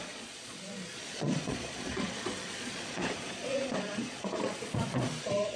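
Sharp, scattered knocks and clatters of kitchenware being handled during food preparation, over a steady hiss.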